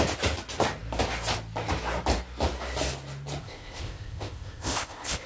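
Wrestling shoes scuffing and padding on a foam wrestling mat, with short irregular slaps and knocks as two wrestlers circle and hand-fight.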